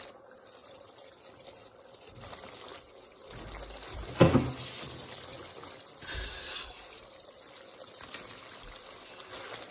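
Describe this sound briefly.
Thick mutton curry gravy simmering and bubbling in a pan, a steady low bubbling hiss.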